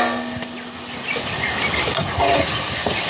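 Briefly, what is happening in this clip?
Food frying and sizzling in a steel karahi over a wood fire, with a metal ladle scraping and clacking against the pan as it is stirred.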